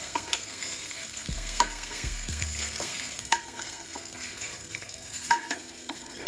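Oil sizzling under fried whole brinjals in an aluminium pan, with a metal spatula scraping and clinking against the pan and a steel bowl every second or two as the brinjals are lifted out.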